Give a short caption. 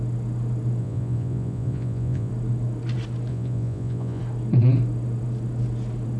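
A steady low hum on the call's audio, broken by three short, loud blips.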